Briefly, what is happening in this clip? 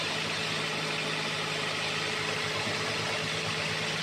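Band sawmill running and cutting lengthwise through an old trembesi (rain tree) log: a steady machine drone with the blade's hiss in the wood.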